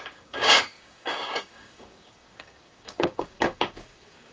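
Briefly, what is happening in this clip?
Chrome spinning dance pole being worked into its mounting by hand, metal against metal.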